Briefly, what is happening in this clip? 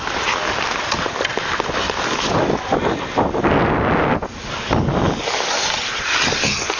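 Ice hockey skate blades scraping and carving on rink ice, with sharp clacks of sticks and puck coming again and again.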